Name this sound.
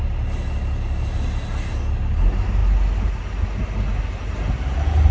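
tow truck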